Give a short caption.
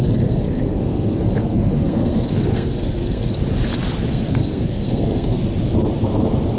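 Storm wind blowing across the microphone, a rushing that swells and eases, with a steady high pulsing insect chorus above it.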